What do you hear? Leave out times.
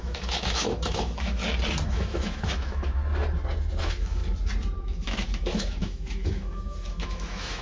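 A cardboard box being handled and its sealing tape peeled and torn off the top flap: scattered scrapes, rustles and sharp tearing clicks of cardboard and tape, over a low steady hum.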